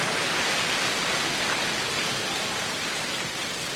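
Tennis crowd noise between points: a steady hiss of applause and murmur, slowly dying down.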